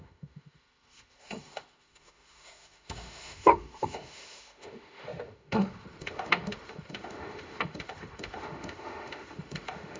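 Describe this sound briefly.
Handling noises at a wooden console gramophone while one 78 rpm record is taken off and the next is put on: irregular clicks, knocks and rubbing of wood and metal.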